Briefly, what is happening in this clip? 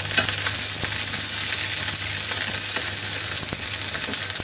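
Shishito peppers sizzling in oil in a frying pan while being turned with chopsticks, with small clicks of the chopsticks against the pan.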